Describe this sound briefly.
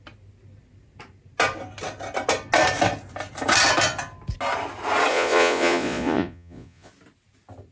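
Metal pans and utensils clattering and scraping on a kitchen counter and gas hob, with loud knocks.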